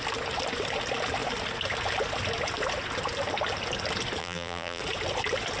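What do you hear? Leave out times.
Water from a small garden-pond fountain pump trickling and splashing steadily into the pond, with a faint steady hum underneath.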